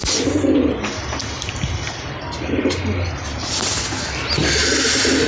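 Domestic pigeons cooing in several low bouts. A sharp click right at the start, and a brief hissy rustle around four and a half seconds in.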